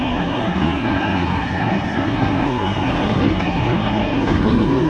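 JR E129 series electric multiple unit under way: the inverter and traction-motor whine shows as several tones rising slowly in pitch as the train gains speed, over a steady rumble of wheels and running gear.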